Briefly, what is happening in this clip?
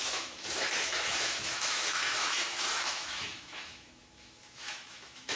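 A sheet of paper being crumpled into a ball by hand.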